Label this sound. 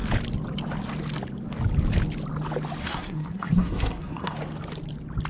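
kayak paddle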